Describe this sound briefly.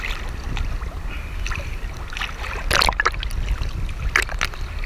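Small waves lapping and slapping against a waterproof camera held at the water's surface: about a dozen sharp, irregular slaps over a steady low wash of water.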